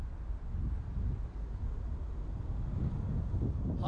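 Wind buffeting an outdoor microphone: a loud, irregular low rumble that starts abruptly and runs on without a clear engine note.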